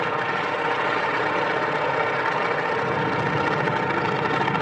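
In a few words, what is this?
engine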